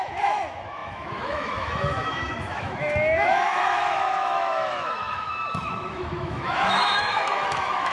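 A crowd of spectators, many of them children, shouting and cheering. Long drawn-out cheers swell about three seconds in, and a fresh loud burst of shouting comes about a second before the end.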